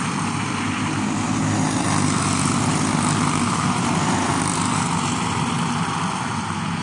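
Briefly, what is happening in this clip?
Racing go-kart engines running at speed as karts pass along the street course.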